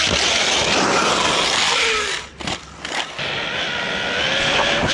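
Traxxas Sledge 1/8-scale RC monster truck running on 8S with a Spektrum 1250 kV brushless motor: motor whine rising and falling with the throttle over tyre noise on asphalt. The sound cuts off suddenly near the end.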